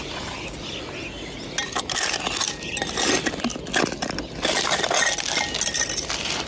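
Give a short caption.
A metal putty-knife scraper rakes and scrapes through loose river pebbles and gravel, the stones clinking and rattling against each other.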